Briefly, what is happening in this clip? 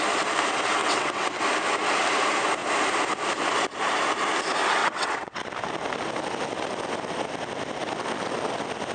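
Wind rushing and buffeting over the microphone of a camera held out of a moving car's window, over the car's road noise.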